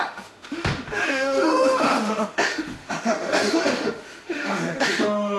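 Several men laughing hard together, loud bursts of group laughter, with a sharp smack about half a second in.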